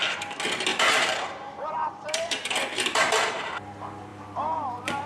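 Coins being fed into the coin slot of a Maytag commercial washer, clicking and clinking through the coin mechanism in several rattling bursts. About four seconds in, a steady low hum comes in.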